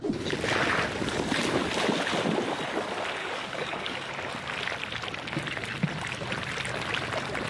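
Pond water splashing and churning as a flock of ducks paddle and scramble across it to feed, a dense run of small splashes with wind noise on the microphone.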